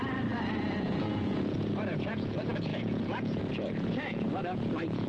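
Single-engine light aircraft's piston engine running with the propeller turning, a steady low drone. Voices call out over it from about one and a half seconds in.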